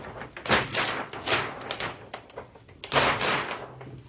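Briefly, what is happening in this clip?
A thin plastic reflector sheet being peeled back off an LED TV's metal backlight tray, crackling and flexing with a run of sharp knocks.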